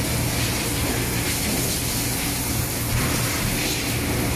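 Steady hiss of spray-painting equipment coating the inside of metal toolboxes in a spray booth, over a steady low hum.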